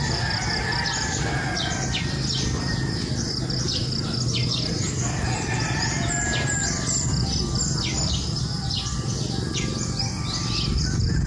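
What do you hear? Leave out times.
Rural morning birdsong: many small birds chirping throughout.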